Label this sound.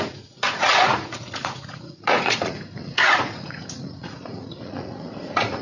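spoon in wok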